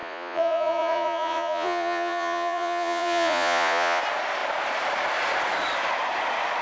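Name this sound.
train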